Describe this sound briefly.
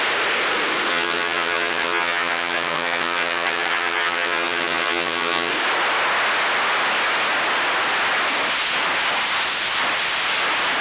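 Steady, loud rush of airflow past the cockpit of a Calif glider in flight, an even hiss with no engine note.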